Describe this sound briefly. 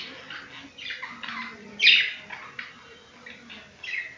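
Budgerigars chattering: a quick run of short chirps and warbles.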